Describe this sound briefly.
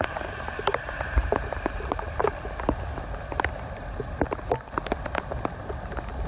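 Scattered raindrops tapping close to the microphone.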